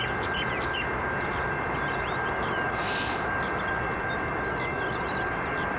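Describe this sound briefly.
Distant diesel trains idling at a station, a steady low running noise, with small birds chirping over it.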